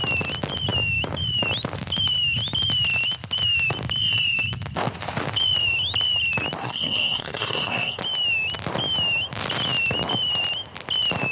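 A fireworks cake firing a rapid string of aerial shells, with sharp bangs and crackling bursts overhead. Over it a high warbling tone repeats very evenly, about one and a half times a second, like a car alarm set off by the blasts.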